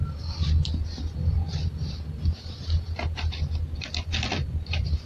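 Quick small clicks and light taps from pastel drawing materials being handled, in two short clusters around the middle, over a low steady hum.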